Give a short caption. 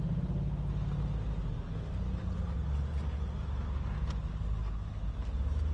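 Off-road Jeep engine running at low revs on a trail, its pitch rising and falling with the throttle.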